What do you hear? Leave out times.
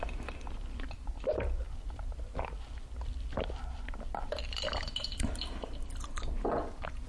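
Close-miked mouth sounds of chewing soft, sticky glutinous rice cake coated in shredded coconut: a run of wet clicks and smacks.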